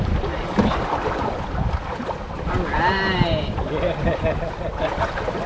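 Wind buffeting the microphone and water rushing past a small sailboat under sail. A brief high-pitched voice comes about halfway through.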